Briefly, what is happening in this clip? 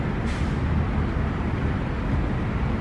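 Steady low rumble of city road traffic.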